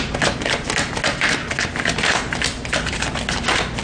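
Tarot deck being shuffled by hand: a quick, uneven run of card clicks and slaps.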